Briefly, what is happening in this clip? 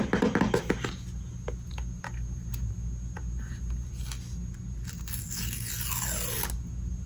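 iPhone 14 Pro Max box being unboxed by hand.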